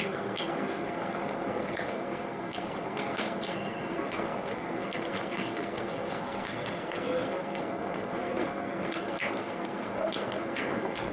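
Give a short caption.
Two people eating pieces of cut fruit: quiet chewing and biting with irregular small clicks and taps, over a faint steady hum.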